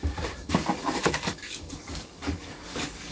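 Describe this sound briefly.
Parsnip plant being handled: its leaves and stalks rustle and crackle, with a run of small clicks and knocks.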